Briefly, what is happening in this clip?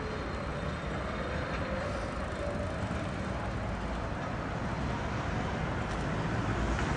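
A rail vehicle running, a steady rumble that slowly grows louder, with a few brief high-pitched squeals.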